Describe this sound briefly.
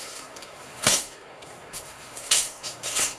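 Stacked wire lunch racks clattering and knocking as they are handled.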